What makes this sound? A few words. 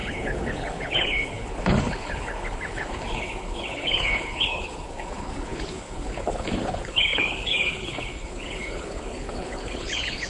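bird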